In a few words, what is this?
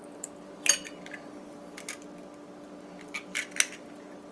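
egg cracking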